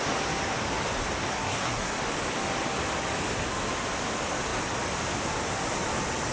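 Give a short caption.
Shallow river rushing over a rocky riffle: a steady hiss of moving water.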